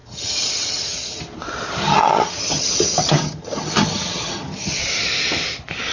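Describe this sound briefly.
Handling noise as a box fan is turned over by hand.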